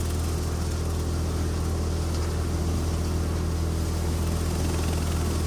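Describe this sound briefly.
Tractor-driven crop thresher running steadily under load while threshing moong plants: a continuous heavy mechanical drone from the tractor engine and the thresher drum, with a constant rushing hiss of crop going through.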